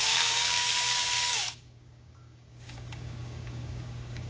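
Cordless power tool motor running with a high whine at a steady pitch, cutting off suddenly under two seconds in. A low steady hum and a few faint clicks follow.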